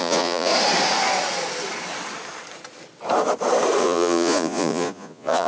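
Pleated blinds on a campervan's windows being slid open by hand: three stretches of sliding noise, the first long and fading away, the second about three seconds in, the third near the end.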